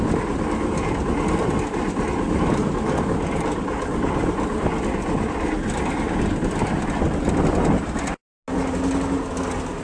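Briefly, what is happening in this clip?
Red T-40 tractor's diesel engine running steadily as it tows a hitched seed drill and harrow, with the drill's steel frame and harrow teeth rattling and clattering over the field.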